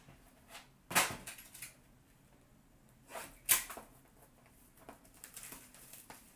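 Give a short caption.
Metal Upper Deck The Cup hockey-card tins and their lids being handled and set down on a glass counter: irregular sharp clacks and clicks.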